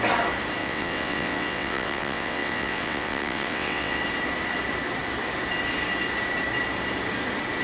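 Temple bells ringing continuously during aarti: a steady metallic clangor with one high bell tone sustained over rapid, clattering strikes.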